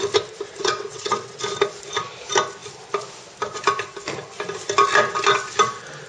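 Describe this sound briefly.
Steel gears and loose parts clinking and rattling against the case of a 1948 Chevrolet three-speed manual transmission as a hand works the countershaft gear cluster free inside it. The clinks are irregular.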